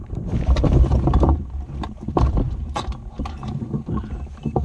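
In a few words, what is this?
hang glider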